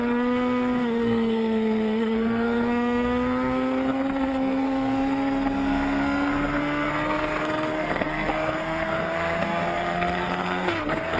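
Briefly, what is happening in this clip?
Yamaha R1 inline-four engine pulling hard at track speed.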